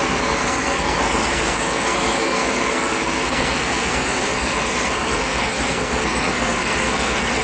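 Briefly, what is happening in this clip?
Large sawmill band saw running and sawing through a huge merbau log: a loud, steady mechanical noise with a constant high-pitched whine over a low drone.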